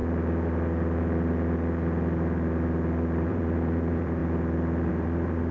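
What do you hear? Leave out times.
Piper PA-38 Tomahawk's four-cylinder engine and propeller running at climb power in a steady, loud drone as the aircraft climbs out after take-off.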